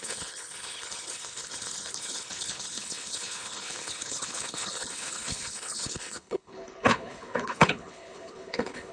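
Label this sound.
welding arc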